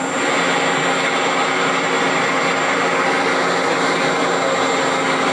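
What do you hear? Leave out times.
1995 Cincinnati Milacron Avenger 250MT CNC turning center running, a steady machine whine and hum with several steady tones.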